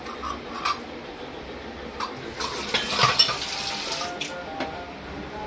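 Butter melting in an aluminium pot over a gas flame, sizzling and crackling as its water boils off, with a few sharp metal clicks. The crackling is densest around the middle.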